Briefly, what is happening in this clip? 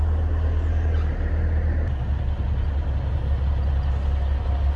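Semi-truck diesel engines rumbling at low speed as tractor units drive past.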